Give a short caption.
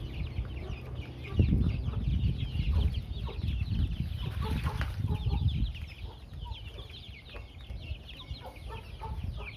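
A flock of young chicks peeping and chirping without a break as they feed, their calls short and high.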